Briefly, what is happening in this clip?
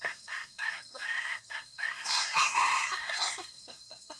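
Free-range chickens calling.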